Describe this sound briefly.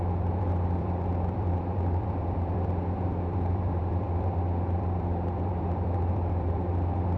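Single-engine piston airplane's engine and propeller droning steadily inside the cabin, a deep, even hum that holds its pitch.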